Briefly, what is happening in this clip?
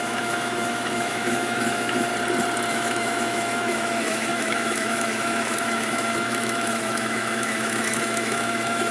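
Electric meat grinder running steadily, its motor humming with a steady whine as it grinds near-frozen pork shoulder through a coarse 8 mm plate, with a few faint ticks.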